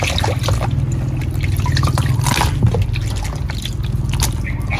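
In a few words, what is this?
pouring water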